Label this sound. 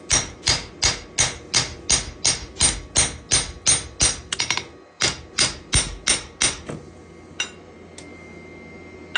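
hammer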